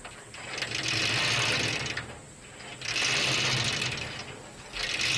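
Fishing reel being cranked in three bursts of about a second and a half each, a rapid mechanical whirr of the gears close to the microphone.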